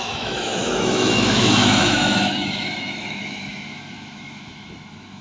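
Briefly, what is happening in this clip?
Tractor towing a rotary hay tedder passing close by.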